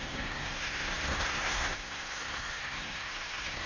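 Bacon-wrapped savoy cabbage rolls sizzling in clarified butter on a charcoal-heated plancha as they are laid on, a steady hiss that grows louder briefly about one and a half seconds in. Described as sounding really great.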